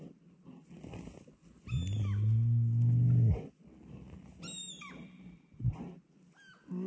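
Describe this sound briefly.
Brown bears growling and roaring as they fight.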